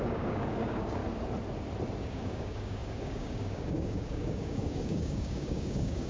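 Thunderstorm: thunder rumbling continuously over steady rain.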